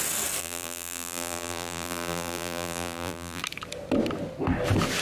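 Tiny plastic sugar beads being handled and sifted: a steady hissing rustle at first, then a run of irregular crisp clicks and crunches from about three seconds in.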